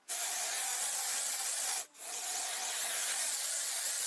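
Batiste aerosol dry shampoo spraying in two long bursts of hiss, each close to two seconds, with a brief break between them.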